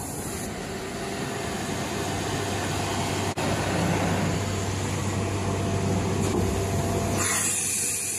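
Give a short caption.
Kimla CNC router and its chip extraction running, a steady rushing noise like a vacuum.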